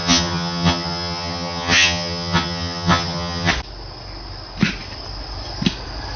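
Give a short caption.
Irregular sharp knocks and chops of hand-tool work, about ten in all, over a steady high-pitched chirring of insects.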